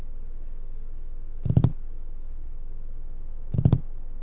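Horror-film soundtrack: a steady low hum with two dull knocks about two seconds apart, each a quick cluster of taps.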